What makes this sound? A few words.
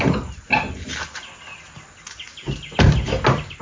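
door, bird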